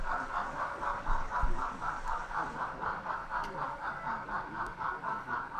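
Model steam locomotive's sound decoder chuffing steadily, about five beats a second.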